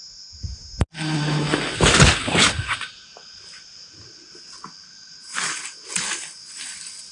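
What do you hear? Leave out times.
A steady, high-pitched insect call runs throughout.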